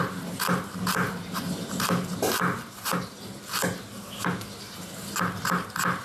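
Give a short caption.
Kitchen knife slicing garlic cloves on a wooden cutting board.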